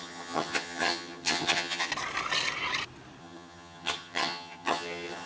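Skateboards at a steel handrail down concrete stairs: a string of sharp pops and knocks from boards snapping and landing, with a stretch of wheels rolling on concrete. Several of the knocks are followed by a brief metallic ring from the rail, and the loudest knock comes near the end.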